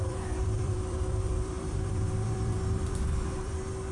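Inside a moving city bus: a steady low rumble of the running bus with a constant hum over it.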